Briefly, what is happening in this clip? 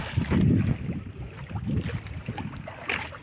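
Wind buffeting the microphone and sea water splashing against the hull of a bamboo outrigger boat, rising and falling in irregular gusts, with scattered small knocks.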